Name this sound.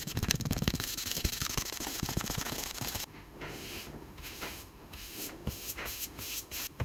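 paintbrush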